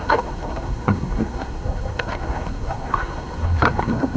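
Small outrigger fishing boat drifting, with a steady low rumble of wind and water around the hull. A few sharp knocks sound on the boat as the handline is worked, the loudest near the end.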